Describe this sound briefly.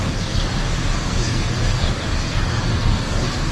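Birds calling outdoors: many short, high chirps scattered throughout, over a steady low rumble.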